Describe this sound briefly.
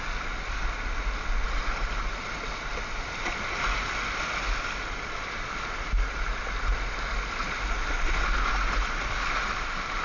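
Rushing whitewater of a river rapid heard from the bow of a kayak, a steady churning hiss of water with a few sudden low bumps.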